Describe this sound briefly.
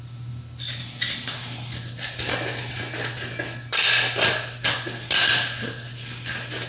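Small metal tool scraping paint off the plastic ring of a painted System Sensor smoke detector, in irregular short strokes.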